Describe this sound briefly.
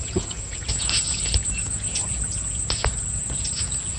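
Outdoor field ambience: a steady high-pitched drone and a low rumble.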